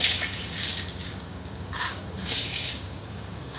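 A few short rattling, scraping sounds of dry split dal grains shifting in a stainless steel kadai, about one every second.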